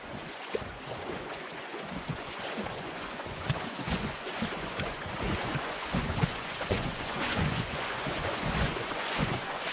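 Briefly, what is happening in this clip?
River water rushing and splashing against the bow of an inflatable kayak running a riffle, with wind buffeting the microphone.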